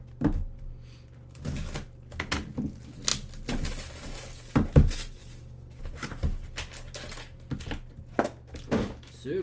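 Sealed cardboard trading-card boxes being handled and opened by hand: a run of knocks and clicks as the boxes are set down and moved, with the crinkle and tearing of plastic and foil wrapping. The sharpest knock comes about halfway through.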